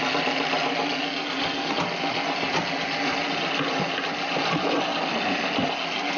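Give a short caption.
Motorized drain snake running, its spinning cable rattling in a kitchen drain line clogged with grease.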